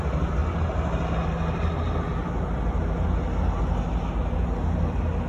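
A steady low rumble and hum with no separate bangs.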